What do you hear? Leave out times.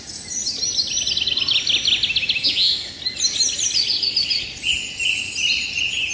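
Woodland dawn chorus: many songbirds singing at once, with rapid trills and warbling phrases overlapping continuously.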